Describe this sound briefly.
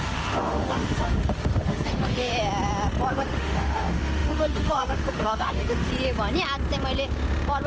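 Wind buffeting the microphone and a motorbike engine running while riding, a steady loud rush with a low rumble underneath.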